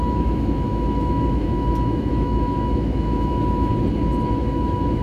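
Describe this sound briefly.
Steady jet engine and airflow noise inside the cabin of an Airbus A320neo, heard from a window seat beside the engine: a dense, even rumble with a thin, steady whine above it.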